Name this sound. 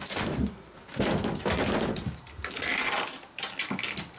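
cat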